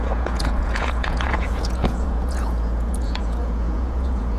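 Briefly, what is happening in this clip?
Plastic soda bottle being handled and its screw cap twisted off.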